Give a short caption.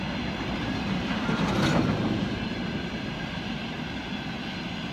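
Long freight train of oil tank wagons rolling slowly past: wheels clattering over the rail joints with a steady high-pitched squeal from the wheels.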